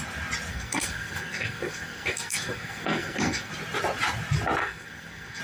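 Irregular short, soft clicks and taps, several a second at times: a computer mouse being clicked as moves are played in a fast online chess game.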